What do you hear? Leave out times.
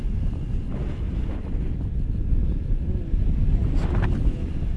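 Wind rushing over the microphone in flight under a tandem paraglider: a steady low rumble that swells and eases.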